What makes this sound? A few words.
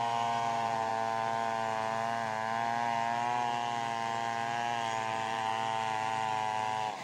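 chainsaw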